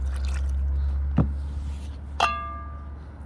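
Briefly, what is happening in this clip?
Water poured from a glass pitcher.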